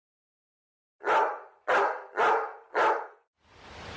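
A dog barking four times, about half a second apart, each bark fading off quickly.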